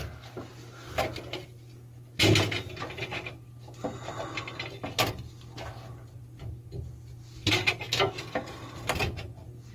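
Scattered metal knocks and scraping of a crescent wrench working a corroded supply-line fitting loose on top of a water heater. There is a sharp knock about two and a half seconds in and a cluster of smaller knocks near the end.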